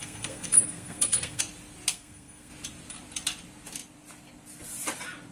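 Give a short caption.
Metal clicks and clinks of a lug wrench working a car's wheel nuts, some with a short high metallic ring, over a faint steady hum.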